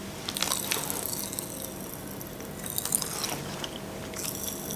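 Popping candy crackling in a closed mouth: faint, irregular tiny pops and crackles that come in clusters, with a faint steady hum behind. The popping is slight.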